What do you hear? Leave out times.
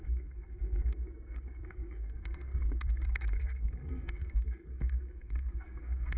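Heavy wind and ride rumble on a handlebar-mounted camera as a cyclocross bike rides over a bumpy, leaf-covered dirt trail. Frequent short clicks and knocks from the bike rattling over the rough ground.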